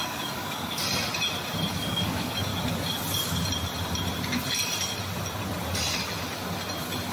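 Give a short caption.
Automatic bottle washing and label-removing machine running with a steady mechanical clatter.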